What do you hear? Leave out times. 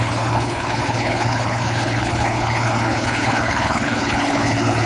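Car engine idling steadily with a low, even note.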